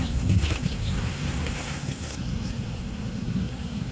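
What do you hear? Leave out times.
Wood fire crackling, with scattered sharp pops over a faint hiss.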